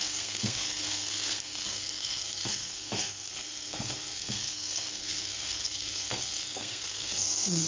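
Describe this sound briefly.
Salagubang (June beetles) sautéing with tomatoes in a frying pan: a steady sizzle, with a wooden spatula stirring and now and then knocking or scraping against the pan.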